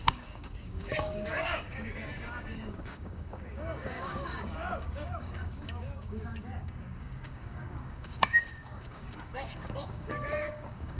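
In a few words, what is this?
softball bat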